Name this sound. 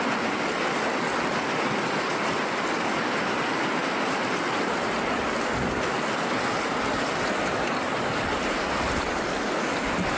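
river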